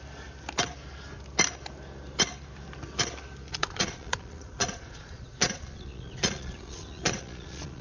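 Sledgehammer striking the top of a copper ground rod in a steady beat of sharp blows, about one every 0.8 seconds, driving the rod the last stretch into hard ground.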